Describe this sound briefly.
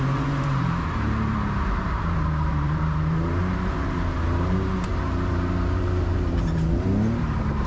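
BMW E36 drift car's engine revving over and over.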